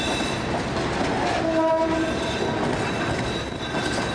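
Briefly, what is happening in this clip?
Diesel freight locomotive running as it passes.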